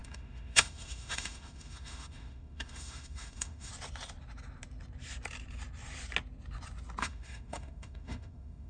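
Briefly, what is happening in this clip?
The wrapper and cards of a trading-card starter deck rustling and tearing as the deck is opened, with the cards handled and a few sharp clicks and taps.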